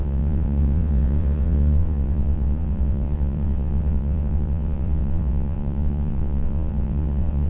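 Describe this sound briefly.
Steady low rumble of a car running.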